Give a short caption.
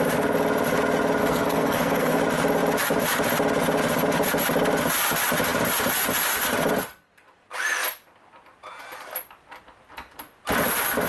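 Cordless drill spinning a 50cc single-cylinder two-stroke engine over through a drill-starter coupling on the crankshaft: a steady, even whine with the engine turning over but not catching, which the builder puts down to low compression, possibly from a head that isn't sealing.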